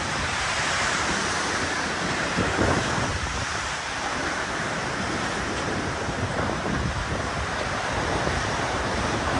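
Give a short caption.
Tsunami surge of seawater rushing ashore, churning over a seawall and through flooded ground in a steady rush, with wind buffeting the microphone.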